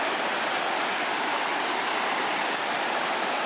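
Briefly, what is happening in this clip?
Mountain river running over small rapids.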